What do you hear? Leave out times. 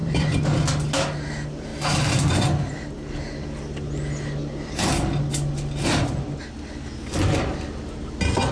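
Concrete blocks being shifted and set in place by hand: several short gritty scrapes and knocks of block on block, over a steady low hum.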